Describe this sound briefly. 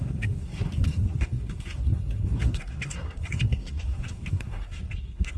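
Gusty wind rumbling on the microphone throughout, with a flock of great-tailed grackles calling over it.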